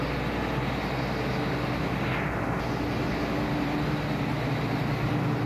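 John Deere combine's engine running steadily at close range, a loud even drone with a low hum; it is running well with its new pump parts fitted.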